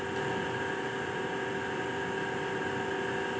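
A steady, even hum with hiss and a few constant tones, unchanging throughout, with no distinct events.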